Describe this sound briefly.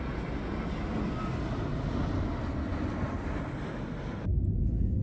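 Jet airliner flying low overhead, a loud even rush of engine noise with faint whining tones.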